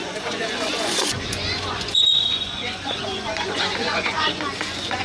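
Spectators talking along the touchline at a football match, with one short, high referee's whistle blast about two seconds in as the ball goes out for a throw-in.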